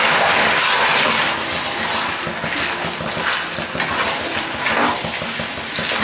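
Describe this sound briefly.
Chow mein noodles, vegetables and sauces stirred and tossed with a spatula in a hot non-stick kadhai.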